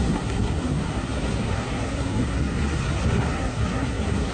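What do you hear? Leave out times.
Grotto Geyser erupting: a steady rush and splash of water, mixed with wind buffeting the microphone.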